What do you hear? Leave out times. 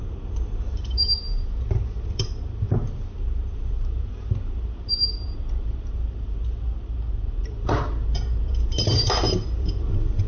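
Small clicks and taps of tools and parts being handled while an iPhone 6s Plus is worked on, over a steady low hum.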